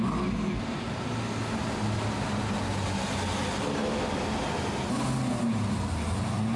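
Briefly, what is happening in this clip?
Ford Mustang's engine running under throttle and revving.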